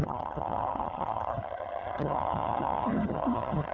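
Muffled lake water sloshing and gurgling around a camera microphone held underwater, with irregular low thumps and a few bubbling gurgles about three seconds in.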